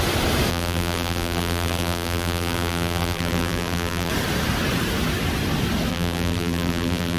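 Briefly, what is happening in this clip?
Steady rush of a large waterfall's falling water, an even noise with no breaks.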